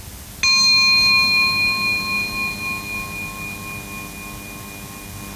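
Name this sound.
singing bowl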